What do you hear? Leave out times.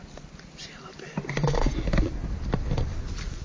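Footsteps and camera-handling knocks through wet grass, uneven and fairly quiet.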